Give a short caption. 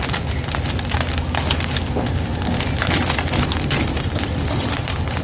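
Fried rice crackling and sizzling in a hot wok, a dense run of irregular small crackles with no stirring.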